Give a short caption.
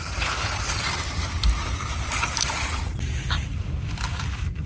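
Small RC toy trucks crawling over coarse wet sand and gravel.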